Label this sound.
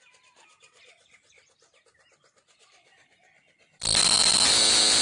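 noise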